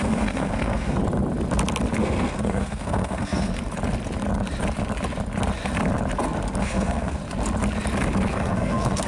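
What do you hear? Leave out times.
Wind buffeting the microphone over the steady rumble of a Specialized Rockhopper mountain bike's tyres rolling downhill on a dirt trail, with frequent sharp rattles and clicks as the bike goes over bumps.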